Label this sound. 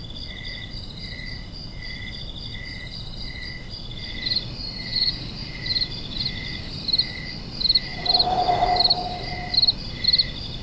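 cricket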